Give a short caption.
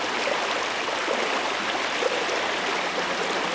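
Water running in a shallow stream: a steady babble with many small splashes and trickles.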